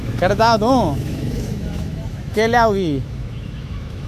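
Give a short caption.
Steady street traffic rumble from passing motorcycles and cars.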